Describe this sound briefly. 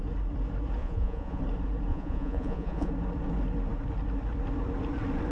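Steady, loud rush of wind over a handlebar-mounted action camera's microphone on a moving road bicycle.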